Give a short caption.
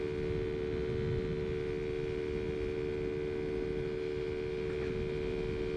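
Taotao Zummer 50cc scooter's small single-cylinder four-stroke engine running at a steady cruising speed, its pitch unchanging, with wind and road rumble on the helmet-mounted microphone.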